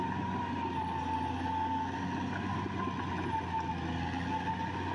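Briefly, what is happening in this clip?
Caterpillar D6R XL crawler bulldozer's diesel engine running steadily as the machine moves off.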